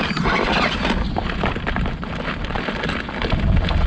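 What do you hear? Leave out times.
Electric RC rock crawler (FTX Ravine) driving over rocks: its motor and drivetrain whirring while the tyres scrabble and the chassis knocks and clatters against the stone. The stock tyres are struggling for grip.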